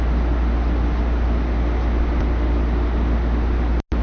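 Steady low hum with an even hiss over it: background room noise picked up by a webcam microphone, with no distinct event.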